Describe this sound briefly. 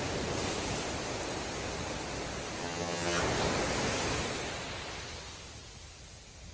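Surf breaking and washing up a sandy beach.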